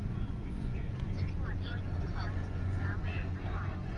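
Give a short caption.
Car engine and road noise heard from inside the cabin while driving.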